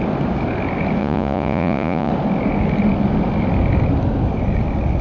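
Wind rumbling on a chest-mounted camera's microphone while a fishing reel is cranked, its gears giving a faint whir that comes back about once a second.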